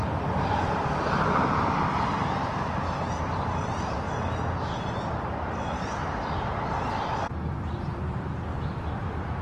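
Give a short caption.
Outdoor ambience: small birds chirping in a quick repeating pattern over a steady low rumble of distant traffic.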